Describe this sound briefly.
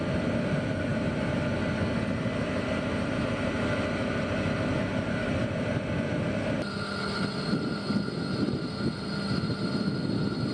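Diesel engine of a Joint Light Tactical Vehicle running steadily, a loud continuous rumble with a steady hum.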